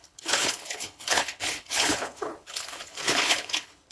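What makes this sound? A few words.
handling noise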